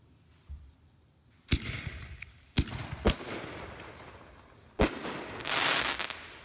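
Aerial fireworks going off: a dull low thump, then four sharp bangs of bursting shells over the next few seconds. A dense crackle follows near the end.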